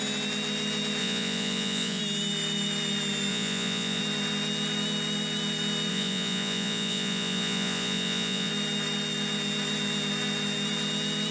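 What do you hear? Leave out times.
A drone's electric motors and propellers whining steadily, heard from the onboard camera.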